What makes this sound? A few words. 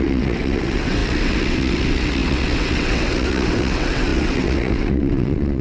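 wind noise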